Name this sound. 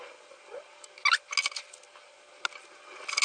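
wire handling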